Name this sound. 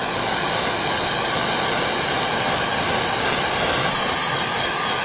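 gas torch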